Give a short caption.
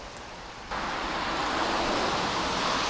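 City street noise on a wet road: a steady hiss of traffic.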